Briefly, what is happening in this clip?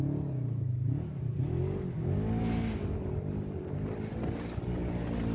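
Polaris RZR side-by-side's engine revving up and down while driving off-road, its pitch rising and falling again and again.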